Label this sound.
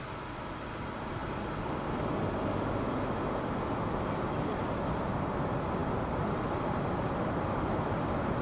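jet engine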